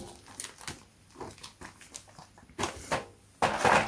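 Clear plastic blister trays being handled and set down: scattered soft clicks and rustles, with a louder plastic rustle near the end.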